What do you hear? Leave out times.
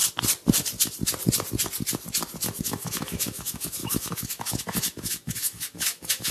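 Fingers rubbing and kneading through oiled hair on the scalp in quick, rhythmic, crackly strokes.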